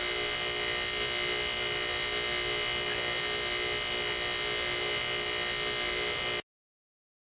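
Old dehumidifier compressor, rigged as a vacuum pump, humming steadily as it sucks oil out of a lawnmower's dipstick tube into a jar. It cuts off suddenly near the end.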